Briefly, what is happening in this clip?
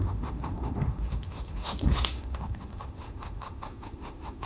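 White lop-eared rabbit chewing cucumber: a quiet, rapid, steady run of small crunching bites, with a few louder crunches scattered through.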